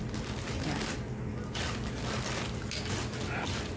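A clear plastic bag of small parts crinkling and rustling as it is handled, with a few sharper clicks near the end.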